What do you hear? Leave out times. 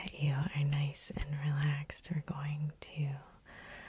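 A woman's soft-spoken, half-whispered voice talking in short phrases.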